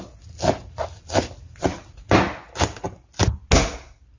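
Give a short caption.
Knife chopping fresh herbs on a cutting board.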